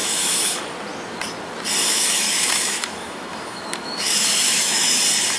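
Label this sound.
train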